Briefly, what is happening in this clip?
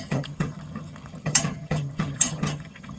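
Water boiling in a stainless steel pot, a steady bubbling.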